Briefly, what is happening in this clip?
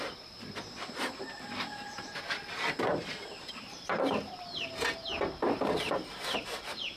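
Chickens peeping and clucking in many short falling chirps, over irregular sharp knocks and taps on wood. A steady high whine runs underneath.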